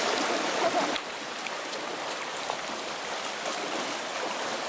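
Shallow river rushing over rocks, a steady flow of water; it drops a little in level about a second in.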